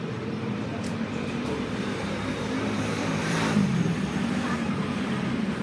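Steady hum of motor vehicle engines and road traffic.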